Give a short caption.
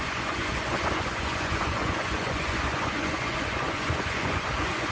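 Mitsubishi L300 van driving steadily at road speed, heard from inside the cab with the window open: a constant engine drone mixed with tyre and wind noise.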